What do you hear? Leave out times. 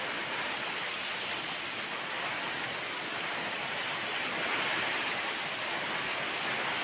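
Heavy rain pouring down steadily, swelling in strength now and then.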